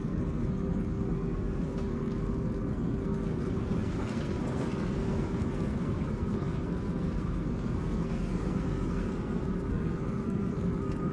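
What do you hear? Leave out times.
Steady low engine drone with a constant hum, holding the same level throughout.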